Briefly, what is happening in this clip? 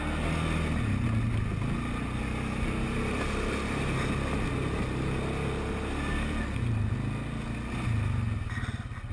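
TGB Blade 425 quad's single-cylinder four-stroke engine running as it is ridden over a dirt track, with the throttle varying.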